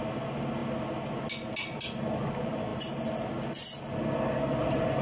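Steel slotted ladle clinking against the aluminium pressure cooker and the stovetop as it is lifted out and laid down: a few sharp metallic clinks between about one and a half and three and a half seconds in, the loudest last, over a steady low hum.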